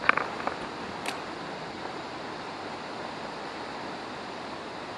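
Steady rushing wind noise on the microphone. A few sharp clicks come in the first second and one more just after, from the spinning reel being handled after a cast.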